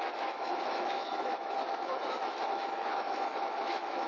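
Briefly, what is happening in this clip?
Electric inclined belt-conveyor bag loader running: a steady whine from its motor and gearbox over a continuous rattle of belt and rollers, with many small irregular ticks.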